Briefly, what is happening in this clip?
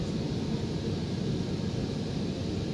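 Steady rumble of a Korean-built MTR K-Train electric multiple unit running at speed, heard from inside the carriage: wheels on rail and running gear with an even, low-pitched noise.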